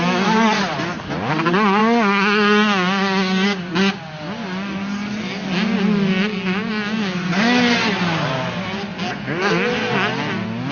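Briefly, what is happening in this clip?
125cc two-stroke motocross bike engines revving hard, the pitch rising and falling quickly over and over as the throttle is worked through corners and over jumps.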